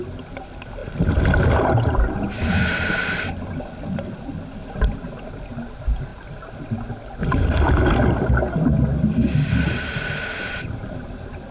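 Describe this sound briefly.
Scuba diver breathing through a regulator underwater.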